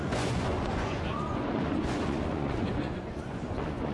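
Fireworks going off in quick succession: a continuous rolling rumble of distant bangs with a few sharper cracks.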